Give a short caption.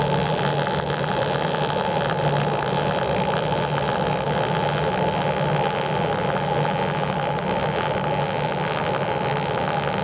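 MIG welding arc, .030 ER70S-6 wire in 75/25 argon-CO2 gas at about 16.5 volts and 160 wire feed speed, running a steady crackling buzz as it lays a vertical-up root pass in bevelled 3/16-inch steel plate. The even, unbroken crackle is typical of short-circuit transfer.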